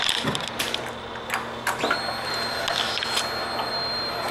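A few sharp clicks and knocks, then, about one and a half seconds in, a steady high electric whine that runs for about three seconds and then cuts off. It fits the Suzuki V-Strom's fuel pump priming as the ignition is switched on, before the engine is started.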